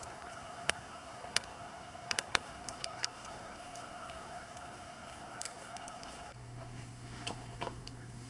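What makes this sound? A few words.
small parts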